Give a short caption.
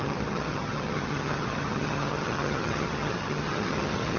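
Ocean surf.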